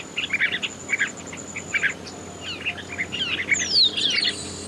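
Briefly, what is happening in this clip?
A pair of masked water-tyrants calling.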